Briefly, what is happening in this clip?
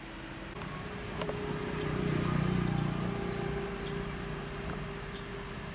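A motor vehicle passing by.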